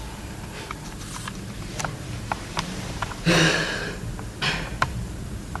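Cloth rustling as a jacket is pulled over a seated person's head, with scattered light clicks; the loudest rustle comes about three seconds in, a shorter one a second later.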